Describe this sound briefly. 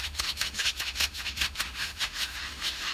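Wet, soapy makeup-brush bristles scrubbed rapidly back and forth over the ridged surface of a silicone brush-cleaning pad, a fast rubbing rasp.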